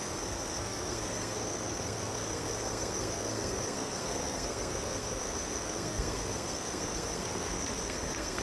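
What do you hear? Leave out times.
Crickets trilling in a steady, continuous high chorus over a soft breeze.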